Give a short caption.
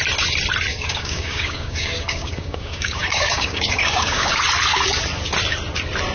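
Banana leaf being rinsed in pond water by hand: irregular small splashes and drips of water running off the leaf.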